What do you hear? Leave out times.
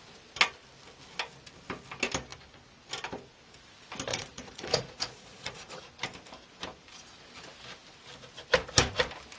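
Irregular clicks, taps and light knocks as a graphics card is handled and fitted into a PC case, its metal bracket and edges knocking against the chassis and expansion slot.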